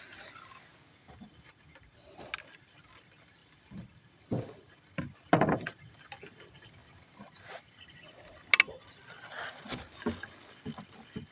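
Fishing tackle being handled in a small boat: scattered clicks and knocks from a spinning rod and reel, with two heavier knocks about four and a half and five and a half seconds in.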